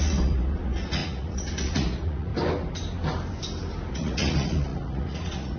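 Metal fittings on a pipe-and-bolt assembly stand clicking, scraping and creaking as they are fitted and screwed on by hand, in irregular knocks.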